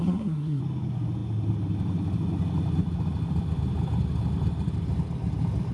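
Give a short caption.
Drag cars' engines at the starting line.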